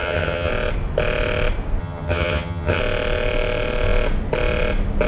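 Electric welding arc buzzing in about six short runs, stopping and restarting every second or so, with one longer run in the middle, as a crack in a Yamaha RXZ motorcycle crankcase is welded up.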